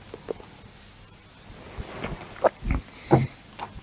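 A man drinking beer from a pint glass: mostly near silence, with three faint short sipping and swallowing sounds close together a little under three seconds in.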